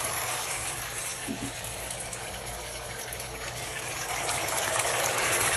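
Tomato sauce with garlic and olive oil sizzling in a frying pan as a steady hiss, a little quieter in the middle and building again toward the end.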